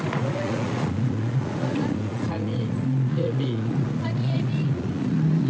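Street traffic noise, with a motor vehicle's engine running steadily close by as a continuous low hum.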